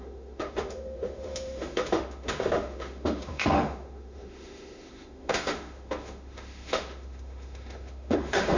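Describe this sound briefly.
Pliers working on the pressed sheet-metal housing of an antique kitchen scale during disassembly.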